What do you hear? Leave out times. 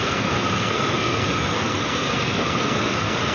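Floodwater pouring out of a dam's open spillway gates and crashing over boulders.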